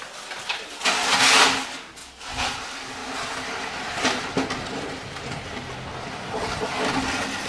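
A loud rushing noise for about a second, then a snowmobile engine running steadily at idle.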